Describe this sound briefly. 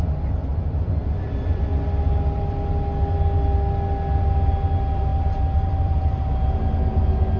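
Mercedes-Benz Travego 15 SHD coach heard from inside the cabin: a steady low drone of the drivetrain and road, with a whine from the retarder braking the coach.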